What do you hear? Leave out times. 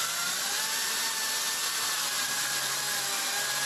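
Makita 36-volt cordless electric chainsaw cutting into a block of ash to rough-shape the outside of a bowl blank.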